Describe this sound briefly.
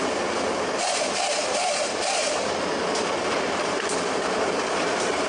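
Satco 323 harvesting head on a Caterpillar 320D excavator processing a tree stem. The feed rollers drive the stem through the delimbing knives while bark and branches are stripped off, over the excavator's engine and hydraulics. The noise is loud and steady.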